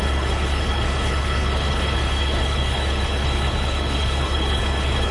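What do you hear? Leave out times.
Helicopter in flight, heard inside the cabin: a steady, loud deep drone with several constant whining tones above it.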